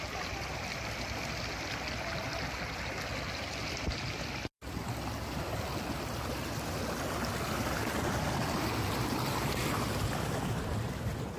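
Shallow river water running over rocks in small rapids, a steady rushing. The sound cuts out for an instant just under four and a half seconds in.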